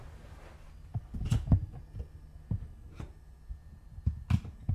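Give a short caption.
Irregular low thumps and a few sharp clicks over a faint steady hum: handling noise on a handheld camcorder as it is moved and pointed around a room.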